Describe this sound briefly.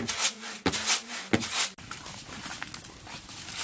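Woven bamboo winnowing basket being rubbed and shaken by hand: scraping swishes with sharp clicks and knocks.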